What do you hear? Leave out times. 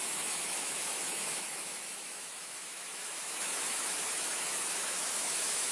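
Waterfall pouring over rocky ledges into a pool.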